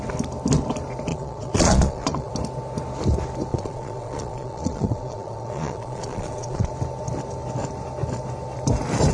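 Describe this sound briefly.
Irregular metal scraping, clicks and knocks as the electric motor of a cut-open refrigerator compressor is worked loose and pulled out of its sump.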